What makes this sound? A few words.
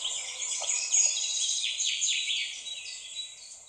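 birds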